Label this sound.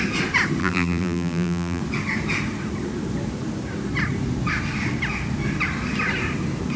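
birds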